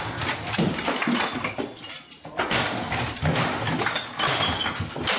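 Computer monitor and desk items being smashed: repeated hard, irregular blows with crashing, breaking and clinking of plastic and glass.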